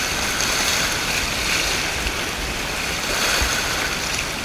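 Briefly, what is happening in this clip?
Sea water washing and lapping against shoreline rocks, with wind rumbling on the microphone.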